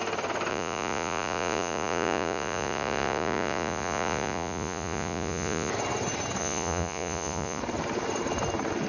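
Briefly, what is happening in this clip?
Aérospatiale Lama helicopter flying overhead, its rotor noise carrying a steady high turbine whine and growing steadily louder as it comes closer.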